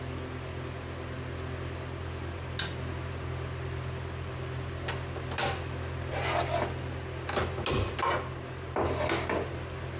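Several short scrapes and knocks of metal kitchen utensils against a pan and the counter, mostly in the second half and loudest about seven and a half seconds in, over a steady low hum.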